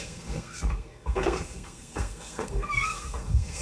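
Low bumps and footfalls from a hand-held phone being carried while walking, with one short high squeak about three seconds in.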